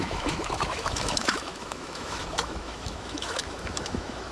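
Irregular splashing and sloshing of water close by, over the steady rush of a small river.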